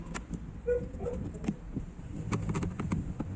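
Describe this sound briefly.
Scattered clicks and knocks of hand work with a Phillips screwdriver on the plastic storage-trunk panels of a Yamaha Majesty 400 scooter, over a low steady rumble.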